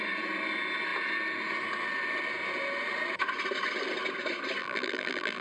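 RC model F4U Corsair's motor and propeller running with a steady whine. About halfway through there is a sharp click, and the sound turns rough and rattling: the motor is failing.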